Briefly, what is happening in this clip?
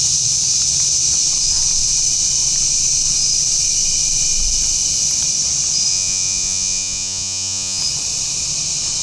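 An evening chorus of insects: a steady high-pitched hiss with a fainter trilling that comes and goes.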